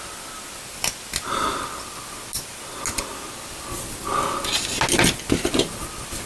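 Scattered small clicks and taps of hobby tools and plastic model-kit parts being handled on a workbench, with a quick run of sharper clicks about five seconds in.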